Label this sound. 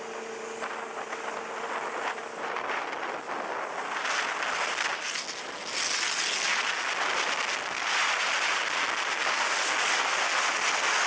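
wind noise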